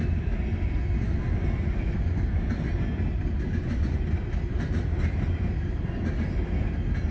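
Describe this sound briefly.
Coal hopper cars of a freight train rolling past: a steady heavy rumble of steel wheels on rail, with scattered clicks as the wheels cross rail joints.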